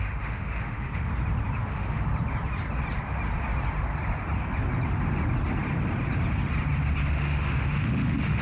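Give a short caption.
A large flock of western jackdaws calling overhead, a dense chorus of overlapping chacks that grows steadily louder as the flock spreads across the sky, with a low rumble underneath.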